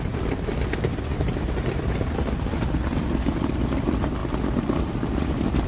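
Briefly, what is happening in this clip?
Steady rain on the tent's fabric, heard from inside: a dense, unbroken patter with scattered sharper drop hits.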